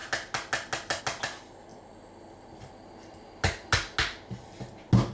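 Hard plastic trading-card cases clicking against each other in a quick run of about seven clicks a second, then, after a pause of about two seconds, a few more clicks and a run of louder knocks near the end as a case is tapped against the table.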